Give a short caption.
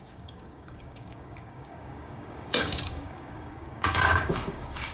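Boiled chicken and its broth draining from a pressure-cooker pot into a stainless steel colander: liquid dripping and trickling, broken by a few sharp metal clanks.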